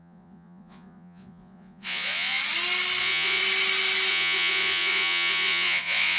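Cordless drill starting about one and a half seconds in, its motor rising in pitch and then running steadily for about four seconds, followed by a few short bursts as the trigger is pulsed.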